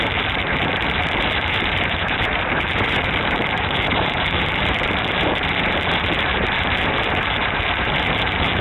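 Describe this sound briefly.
Steady wind rush on a bicycle-mounted camera's microphone while riding at race speed, mixed with tyre noise on the road.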